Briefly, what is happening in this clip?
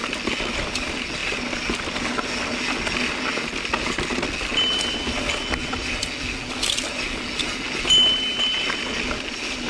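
Mountain bike rolling along a dirt singletrack, filmed from a camera on the rider: steady wind and tyre noise with small rattles and clicks from the bike.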